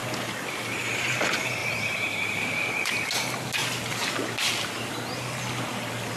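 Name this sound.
clicks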